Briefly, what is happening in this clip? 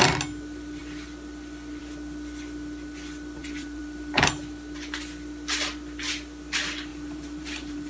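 A few knocks and clicks from objects being handled.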